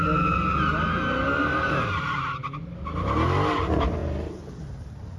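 Dodge Challenger doing a burnout: its tyres squeal in a steady high screech over the engine for nearly three seconds. The engine then revs up and down a couple of times and drops to a lower, quieter running sound near the end.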